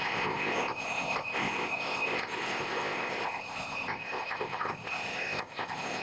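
Vacuum running with a steady high whine while its hose nozzle sucks up leaves and debris and scrapes and knocks around the compressor's base pan.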